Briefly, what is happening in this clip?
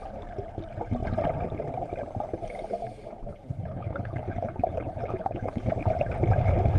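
Muffled underwater noise heard through a camera's waterproof housing: a steady, fluctuating rushing and gurgling of water, with scuba divers' exhaled bubbles.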